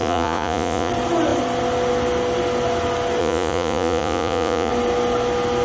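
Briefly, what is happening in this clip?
A steady machine hum with several held tones.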